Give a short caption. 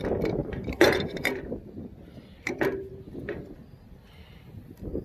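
Brake pads clicking and knocking in a disc brake caliper as they are handled and seated in their clips: a scatter of sharp metallic clicks.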